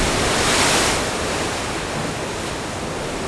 Las Puntas, Santa Cruz de Tenerife, España - Bufadero de Las Puntas
This recording was made in a place called Las Puntas, just in the entrance of the smallest hostel in the world. There we can find a “bufadero”. Is a hole in the volcanic ground throw which the wind, pushed by the waves of the ocean, blows.
Santa Cruz de Tenerife, Spain, 20 August 2012, 17:30